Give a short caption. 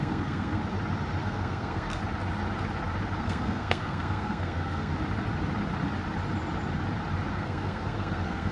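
A steady low mechanical hum and hiss, with a few short clicks and mouth sounds from eating rice by hand off a brass plate.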